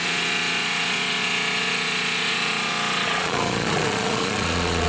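Straight-line sander running steadily, its long pad rubbing back filler on an oak-strip tabletop; its tone shifts about three seconds in.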